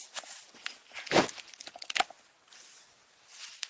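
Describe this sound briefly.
Miniature pinscher puppy scrambling about and playing with soft toys on a quilted mat: irregular scuffling of paws and rustling of toys.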